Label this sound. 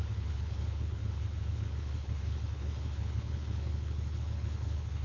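car engine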